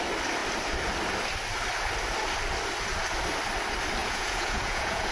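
Steady rush of water in a polar bear's pool, with low wind rumble on the microphone.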